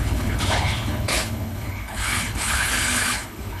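National cordless drill run briefly with no load, a steady whirr of about a second after a sharp click, as its motor is tried by the trigger.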